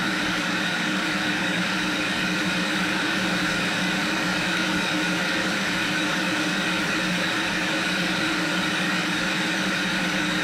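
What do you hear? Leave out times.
Steady drone of a single-engine propeller plane's piston engine and propeller in cruising flight, heard loud and unchanging through an externally mounted camera with rushing air over it.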